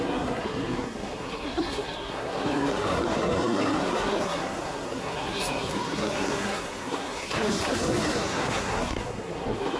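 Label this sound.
ocean waves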